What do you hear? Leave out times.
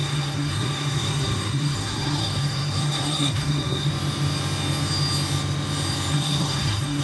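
Large floor-standing bandsaw running steadily while its blade cuts along the curved edge of softwood Gothic arch trim pieces, a constant machine hum with a high hiss from the blade in the wood.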